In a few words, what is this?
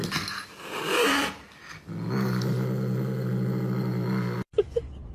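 cat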